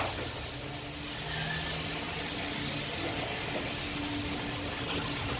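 Steady hum and hiss of a self-serve car wash bay's pump and running water, with a short knock right at the start as the foam brush and hose are handled.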